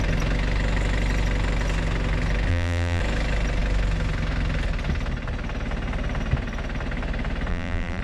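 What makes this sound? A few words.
vehicle engine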